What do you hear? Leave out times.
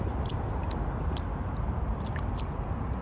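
Mute swan cygnets peeping.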